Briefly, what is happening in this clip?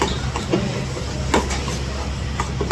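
Metal spoon clinking and scraping in a stainless steel bowl as bibimbap is stirred.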